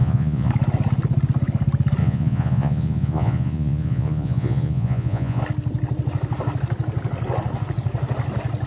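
Small boat engine running steadily with a fast, even pulse, with light trickling and splashing of water.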